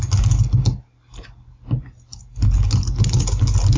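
Computer keyboard typing: rapid key clicks with a low thud under each stroke, then a pause of about a second and a half in the middle, then more quick typing.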